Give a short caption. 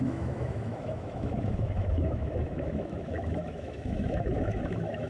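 Low, steady underwater rumbling and gurgling of moving water, heard by a camera underwater.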